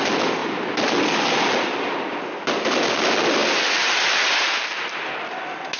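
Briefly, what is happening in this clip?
Fireworks and firecrackers going off in a dense, rapid crackle, with a few sharper single bangs among them.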